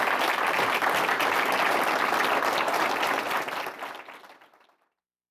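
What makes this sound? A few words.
audience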